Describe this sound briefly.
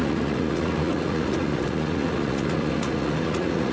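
Steady cabin noise of an Airbus A321-211 in flight, from its CFM56 engines and the airflow, heard inside the cabin.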